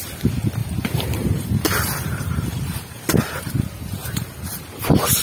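Rustling and footsteps through grass, with two sharp thumps about two seconds apart, the second near the end.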